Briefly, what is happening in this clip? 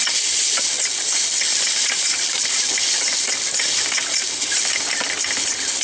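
Glutinous rice sizzling in a hot wok as a spatula scrapes and tosses it, with frequent short clicks of the spatula against the pan.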